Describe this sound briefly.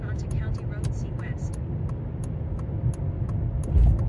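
Steady road and engine rumble of a car being driven, heard from inside the cabin, with a faint regular ticking throughout.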